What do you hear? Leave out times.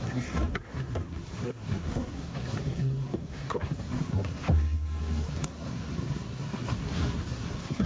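Courtroom microphone feed full of loud low rumble, knocks and handling noise, with faint, muffled voices underneath. This is the courtroom mics' sound fault.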